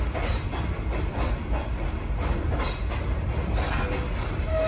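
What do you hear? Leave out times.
Former Union Pacific caboose rolling along the track.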